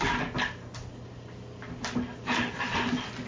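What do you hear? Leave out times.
A dog moving about on a hard floor.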